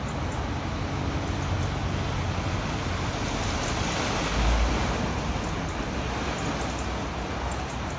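Steady rushing noise of wind and floodwater, with gusts buffeting the microphone twice, about halfway through and just before the end.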